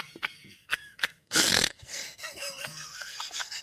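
Two people laughing hard and breathlessly: wheezing breaths and gasps, a loud sharp intake of breath about one and a half seconds in, then a high, wavering squeal of laughter.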